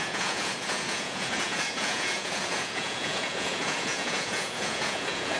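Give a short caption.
Freight cars of a Union Pacific manifest train rolling past: a steady, loud rumble and clatter of steel wheels on rail, with a stream of clicks as wheels cross rail joints.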